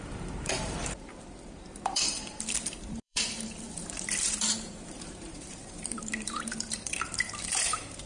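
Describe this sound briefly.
Water dripping and trickling off handfuls of soaked vermicelli noodles lifted out of a metal pot of water to drain, with a few brief splashes.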